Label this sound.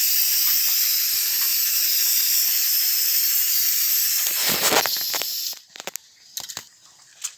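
aerosol spray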